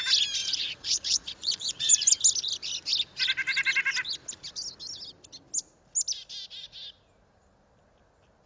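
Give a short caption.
Several winter feeder birds calling at once: pine siskins, black-capped chickadees, a white-breasted nuthatch and a blue jay. The siskins give a run of varied high twitters and wheezy rising and falling calls.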